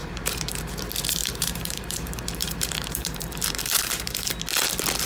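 Foil trading-card pack (2016 Donruss football) crinkling and crackling as it is handled and torn open, with the loudest crackles about four to five seconds in.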